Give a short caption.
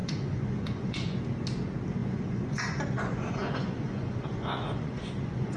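African grey parrot making a series of sharp clicks.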